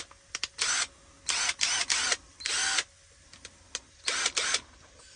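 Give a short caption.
Hyper Tough 12V brushed cordless impact driver spinning with no load in a series of short trigger pulls, about eight quick bursts of the motor with pauses between. This is a test run after reassembly to check that it still works.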